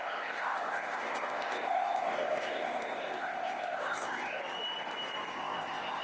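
Concert audience applauding and cheering: a steady wash of clapping with shouting voices over it.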